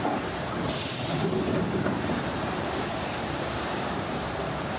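Water rushing steadily down a log flume's drop and through its trough, with a louder surge about a second in as a boat comes down the chute and splashes through the channel.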